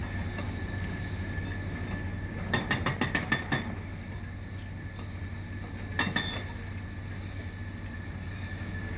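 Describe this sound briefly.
Diesel engines of crawler excavators running steadily under load.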